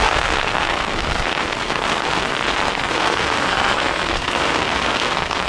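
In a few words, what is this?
rain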